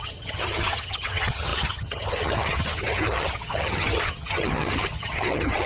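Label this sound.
footsteps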